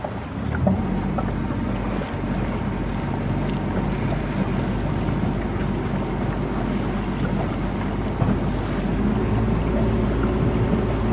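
Outboard motor of an inflatable coach boat running steadily at low speed, louder from about half a second in, with water washing past the hull and wind on the microphone.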